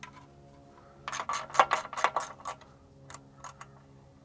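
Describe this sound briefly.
Hand ratchet clicking in quick runs with metal clinks as mount bolts are run in from under the truck.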